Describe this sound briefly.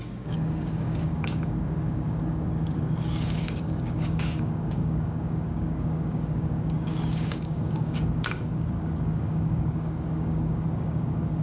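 Bakery kitchen work on a tray of kunafa: soft squelches and scrapes as syrup is ladled over it and it is cut into pieces with a blade, over a steady machine hum. Scattered clicks of metal and utensils.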